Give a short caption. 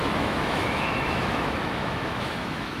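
Steady low rumble and rushing water as the cruise ship Nippon Maru's propellers churn the harbour water alongside the quay while it moves off the berth.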